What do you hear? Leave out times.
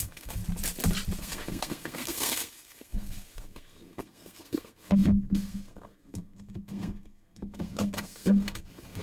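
Plastic shrink-wrap crinkling and tearing as it is stripped off a cardboard box.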